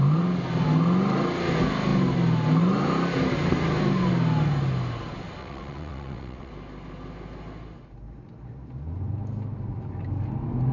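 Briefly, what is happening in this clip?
2005 Ford Mustang GT's 4.6-litre V8 through a Magnaflow cat-back exhaust with race mufflers, idling and being revved in quick blips.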